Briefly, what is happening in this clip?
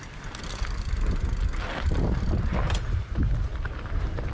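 Mountain bike ridden over rough trail.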